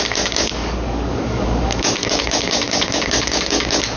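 Rapid runs of fine crackling clicks from hands rubbing and working over a bare foot: one run at the start that stops about half a second in, then another from about two seconds in.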